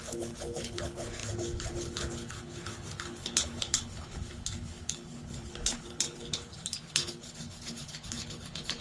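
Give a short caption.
A tire patch stitcher's serrated wheel is rolled back and forth over a patch inside a truck tire, pressing it into the rubber cement. It makes a scratchy rubbing sound with many small clicks.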